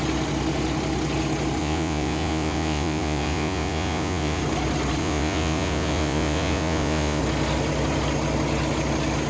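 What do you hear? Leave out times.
2017 Peterbilt 567 tractor's engine idling steadily, heard up close with the hood open.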